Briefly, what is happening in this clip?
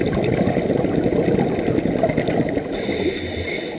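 Scuba diver breathing through a regulator underwater.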